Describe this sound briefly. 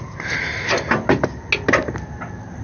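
A rustle.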